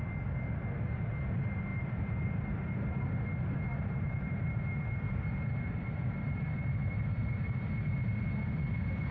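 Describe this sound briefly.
Boeing 747-400's four General Electric CF6-80C2 turbofans at takeoff thrust during the takeoff roll: a deep steady rumble under a high fan whine.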